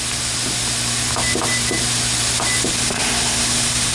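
Onion, celery and carrot sizzling in oil in a hot stainless steel skillet, a steady hiss growing louder as the pan heats. A little over a second in, a kitchen timer being set gives several short beeps.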